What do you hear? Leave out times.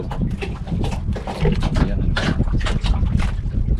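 Wind rumbling on the microphone, with water slapping against the hull of a wooden outrigger fishing boat in short, irregular splashes.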